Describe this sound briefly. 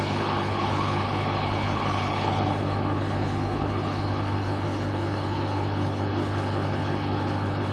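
Steady low hum of shop machinery motors running at idle.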